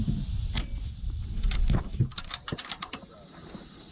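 A .22 rimfire bolt-action rifle shot cracks sharply about a second in, with a second loud crack near two seconds. A quick run of light mechanical clicks follows, and low wind rumble on the microphone fades out after the first two seconds.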